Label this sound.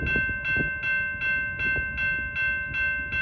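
crossing bell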